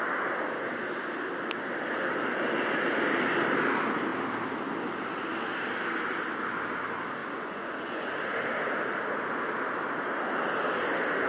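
Outdoor rushing noise that swells and fades every few seconds, with a single sharp click about one and a half seconds in.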